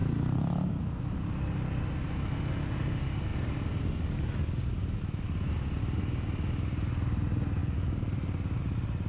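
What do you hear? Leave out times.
ATV engine running steadily on the move.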